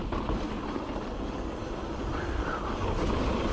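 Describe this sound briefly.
YT Jeffsy full-suspension mountain bike descending a dry, rutted dirt trail: steady tyre rumble and rattle over dirt and rocks, with wind rushing over the camera microphone. The noise eases briefly a couple of times.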